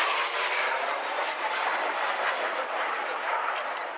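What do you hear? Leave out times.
A Kawasaki T-4 jet trainer's twin turbofan engines passing by.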